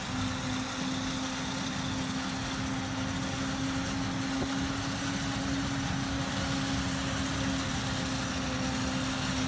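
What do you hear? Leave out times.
Claas self-propelled forage harvester and New Holland tractor running together at working speed while chopping maize, a loud, steady machine drone with a constant low hum.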